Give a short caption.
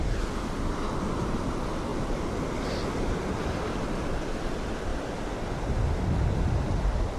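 Ocean surf breaking and washing up the sand around the angler's feet.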